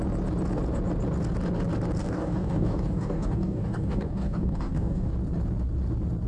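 Loud, steady rumbling and rattling of a car moving on just after a collision, with crackling and clattering throughout.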